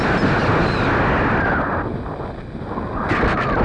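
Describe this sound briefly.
Model rocket in flight, heard from a keychain camera riding on its body: a loud, even rushing noise of the motor's thrust and air rushing past the camera.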